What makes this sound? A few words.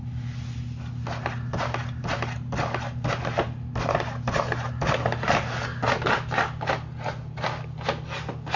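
paper bag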